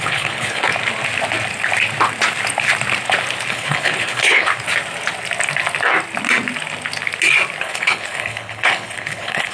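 Food frying in a metal wok while a metal spatula stirs it, scraping and knocking against the pan every second or so; the loudest strokes come about halfway through.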